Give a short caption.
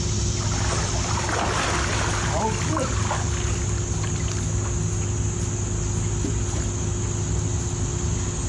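A person jumping into a swimming pool.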